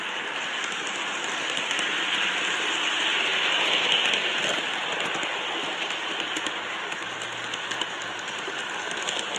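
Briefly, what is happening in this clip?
G scale model train rolling along its garden track, heard from a camera riding on the train: a steady hiss of wheels and running gear that swells and eases gently.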